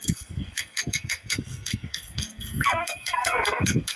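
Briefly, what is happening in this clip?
Metal spoon clicking repeatedly against a small ceramic bowl while stirring honey into crushed oregano.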